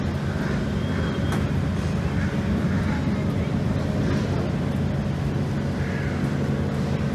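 A steady low mechanical hum, like a motor running, with faint scattered higher sounds over it.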